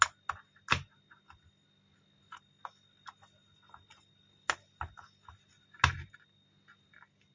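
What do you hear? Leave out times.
Wooden jigsaw puzzle pieces clicking and knocking against the wooden puzzle board as they are fitted into place: a scatter of sharp taps.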